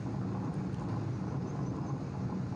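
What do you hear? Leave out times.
A steady low engine drone, like a motor vehicle or generator running close by.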